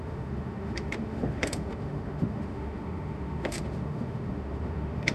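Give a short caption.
Hand ratchet wrench clicking in short, irregular runs as the valve cover bolts on a Chevy 5.3 V8 are snugged down.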